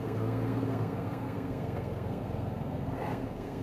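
Mercedes-Benz Citaro G articulated bus engine running steadily while the bus stands still, with a low hum that swells over the first second and then holds. A short higher-pitched sound comes near the end.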